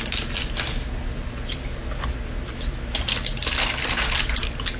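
Plastic candy wrappers crinkling and rustling as snack packets are handled, in several short spells with light clicks.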